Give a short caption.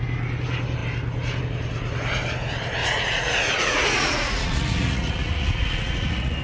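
Electric ducted fan of a radio-controlled Viperjet model jet whining in flight.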